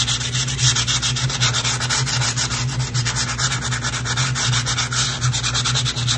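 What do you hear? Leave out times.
Fine sandpaper rubbed by hand in quick back-and-forth strokes over the painted, stenciled wood of a tray, roughening the paint so it does not look stark and perfect.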